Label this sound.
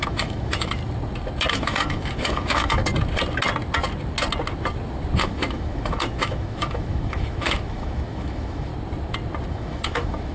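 clicks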